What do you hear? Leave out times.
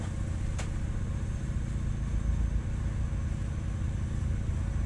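Steady low drone of a ship's engines heard inside the wheelhouse.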